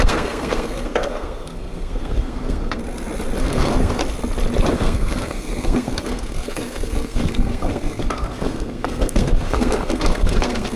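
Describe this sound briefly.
Mountain bike rolling along a dirt trail: a steady tyre hum that drifts up and down in pitch with speed, with frequent clatters and knocks from the bike over bumps and a low rumble of wind on the microphone.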